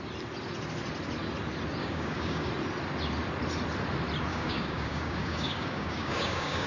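Steady outdoor background noise like distant traffic, with a few faint, short, high bird chirps scattered through it.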